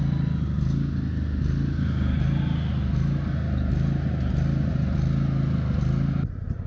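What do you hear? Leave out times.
Craftsman riding lawn mower's small engine running steadily.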